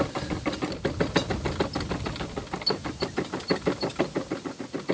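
Kitchen knife finely chopping garlic on a cutting board: rapid, even strokes, about five or six a second.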